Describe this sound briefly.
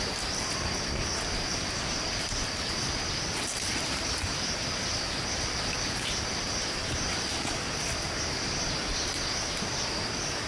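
Steady high-pitched insect chorus.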